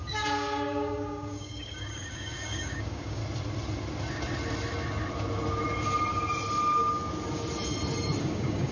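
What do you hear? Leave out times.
CC206 diesel-electric locomotive hauling a passenger train sounds its horn.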